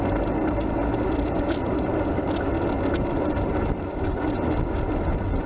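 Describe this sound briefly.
Road noise from a Max II 6x6 amphibious ATV being flat-towed on a tow bar over pavement: a steady rolling rumble with frequent small rattles and knocks from the towed vehicle's body and frame.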